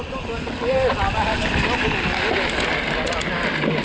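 Mountain bike riding fast down a dirt trail: steady wind rush over the camera mic, with the rumble and rattle of tyres and bike on rough ground. A few sharp ticks come near the end.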